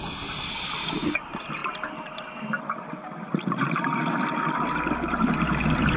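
Bubbles rushing from a scuba diver's regulator underwater: a steady rush of noise with scattered small clicks.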